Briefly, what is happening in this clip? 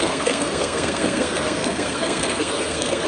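A rocky forest stream rushing steadily over stones.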